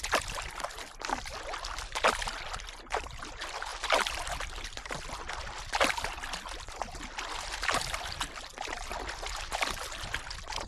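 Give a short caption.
River water rushing and splashing close by, with irregular sharp splashes over a steady wash and a constant low rumble underneath.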